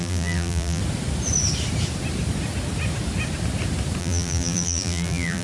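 Small birds calling: a few high, thin down-slurred notes and a quick run of high chips near the end, over a steady low outdoor rumble.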